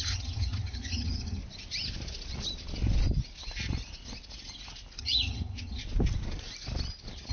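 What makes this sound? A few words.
siskin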